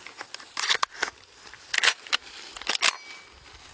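Shells being pushed one at a time through the loading port into the tube magazine of a Winchester SX4 semi-automatic shotgun: several sharp metallic clicks as each shell snaps past the shell latch, with light handling rustle between them.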